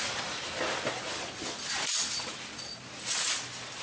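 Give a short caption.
Handling of a cardboard brake-rotor box and its packing: scattered rustles, taps and scrapes.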